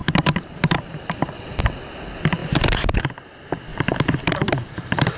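Loud, irregular crackling and knocking of a loose cotton shirt rubbing against a chest-mounted action camera and its microphone, with a dense cluster of clicks about two and a half seconds in.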